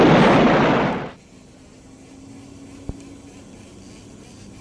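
A sudden, very loud blast of rushing noise that fades out after about a second and a half, then a boat's outboard motor running steadily at low speed, with one sharp click about three seconds in.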